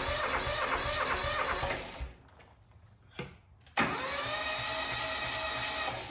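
Electric starter on a Yanmar 155D diesel tractor cranking the engine in two bursts of about two seconds each, with a steady whine. The starter turns fine here, with no grinding, while it is being checked for an intermittent grinding fault.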